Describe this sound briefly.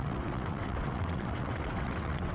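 Steady frying hiss with fine crackles from meat sizzling in a discada pan.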